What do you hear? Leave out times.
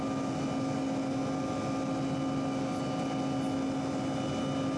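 Cabin noise of a Bombardier CRJ-900 in flight, heard from inside next to the wing: a steady rush of air and engine noise with a constant low drone and several steady whining tones from its rear-mounted GE CF34 turbofan engines.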